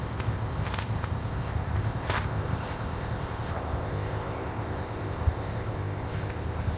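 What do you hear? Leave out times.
A steady, high-pitched chorus of insects.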